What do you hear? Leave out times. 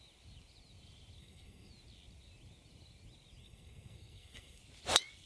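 Golf driver striking a ball off the tee.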